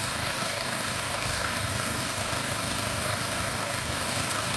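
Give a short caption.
Ford New Holland 6610's four-cylinder diesel engine running steadily at low speed.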